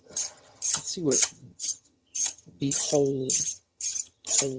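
Ratchet wrench clicking in a dozen or so quick back-strokes, some short and some longer, as small bolts are backed out of an ATV engine case.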